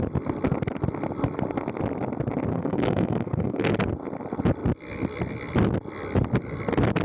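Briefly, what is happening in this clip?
Wind buffeting a Garmin VIRB action camera's microphone at riding speed of about 11 to 12 mph.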